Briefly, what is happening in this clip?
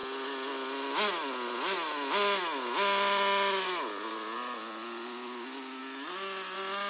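Traxxas T-Maxx's TRX 3.3 nitro two-stroke glow engine idling and revving again and again as the RC truck accelerates and slows on grass. Its pitch climbs and falls with each burst of throttle, some long runs and some quick sharp blips, dropping back to a steady idle in between.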